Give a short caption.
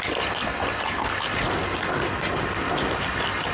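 Close-up eating sounds of chicken biryani eaten by hand: chewing, biting and many small wet clicks and smacks.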